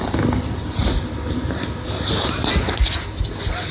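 Rustling and scraping close to the microphone, broken by a few soft knocks, the sharpest a little before three seconds in. This is handling noise as the camera is moved and rubbed against nearby surfaces.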